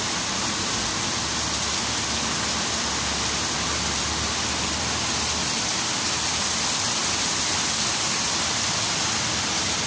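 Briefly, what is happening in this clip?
Heavy summer downpour: a steady hiss of rain falling on leaves, grass and pavement.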